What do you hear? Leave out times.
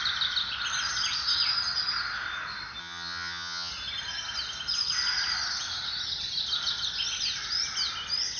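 Field recording of many wild birds singing and calling at once, their songs overlapping in a dense, continuous chorus of chirps and trills.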